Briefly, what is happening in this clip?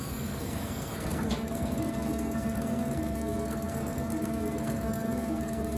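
Twin saw log edger running live: a steady mechanical hum.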